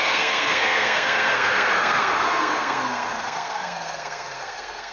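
Portable jobsite table saw coasting down after being switched off: its motor whine falls steadily in pitch and fades.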